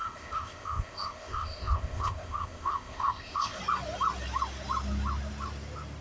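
Rapidly pulsing emergency-vehicle siren, about three short beeps a second, growing louder to a peak midway and fading toward the end, over the low rumble of the vehicle's engine and road noise.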